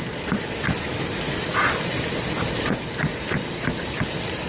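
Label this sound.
frying food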